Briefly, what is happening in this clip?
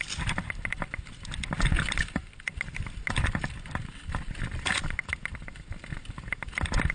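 Mountain bike ridden down a dirt forest trail: tyres rumbling over dirt and roots, with the bike rattling and knocking sharply over bumps.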